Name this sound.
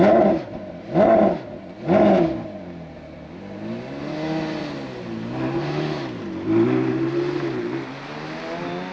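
car engine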